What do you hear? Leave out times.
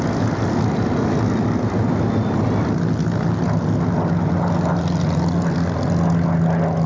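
V12 piston engines of Hispano Buchon and Spitfire warbird fighters, running hard as the aircraft fly past.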